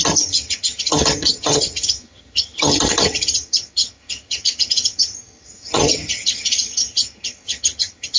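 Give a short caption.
A sunbird pecking at its own reflection.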